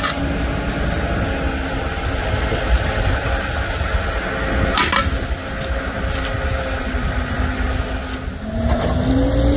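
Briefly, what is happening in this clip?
Sledgehammer blows on a bent steel wheel rim to straighten it.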